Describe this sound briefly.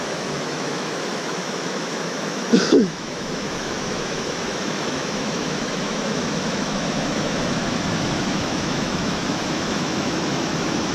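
Fast mountain river rushing steadily over rocks through whitewater rapids.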